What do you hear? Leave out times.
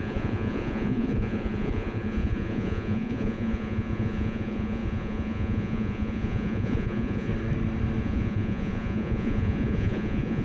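Jet ski engine running steadily at cruising speed, one even engine note over the rushing noise of travel across choppy water.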